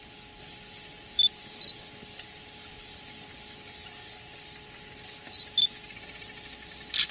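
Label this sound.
weaver bird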